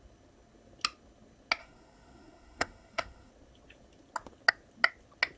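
About eight short, sharp clicks at irregular intervals over a quiet background.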